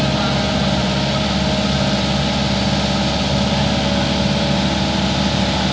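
Hitachi excavator's diesel engine idling steadily, an even low hum.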